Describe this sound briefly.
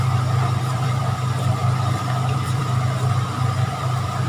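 A steady low hum, even in level and without breaks.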